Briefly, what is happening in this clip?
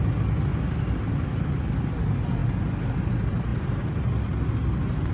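Steady low rumbling noise with no distinct strokes or pitch.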